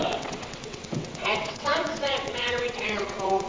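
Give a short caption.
Indistinct voices of actors speaking stage dialogue.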